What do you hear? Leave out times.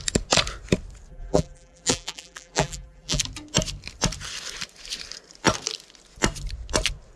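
A heavy machete chopping into an upright piece of wood on a stump chopping block.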